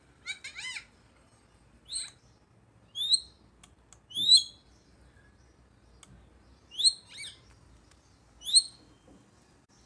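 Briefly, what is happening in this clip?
Indian ringneck parakeet calling.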